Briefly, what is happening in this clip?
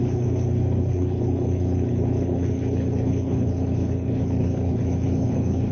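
Suzuki Satria FU single-cylinder four-stroke engine, bored out to 200cc, running on a chassis dyno.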